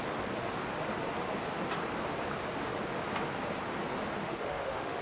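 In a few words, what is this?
ambient noise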